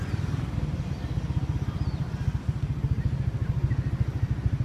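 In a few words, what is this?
engine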